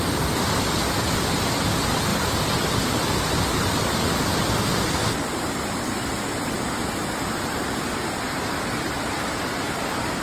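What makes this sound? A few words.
waterfall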